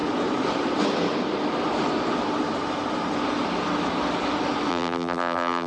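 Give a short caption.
Loud, steady factory workshop machinery noise: a continuous mechanical hum and drone, with a few light clicks of metal valve parts being handled.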